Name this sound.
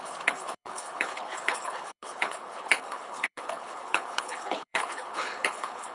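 ping-pong ball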